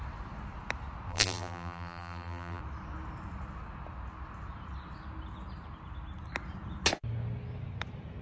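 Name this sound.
golf shot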